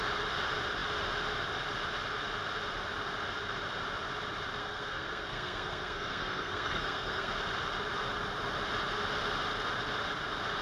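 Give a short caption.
Motorcycle cruising at a steady speed: a steady engine drone under a loud, even rush of wind on the camera's microphone.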